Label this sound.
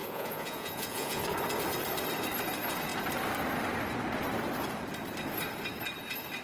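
chains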